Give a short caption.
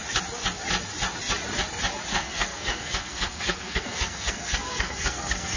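Case steam traction engine under way.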